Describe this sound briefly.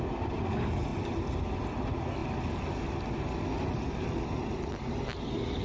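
Tugboat's diesel engine running as the tug passes close by.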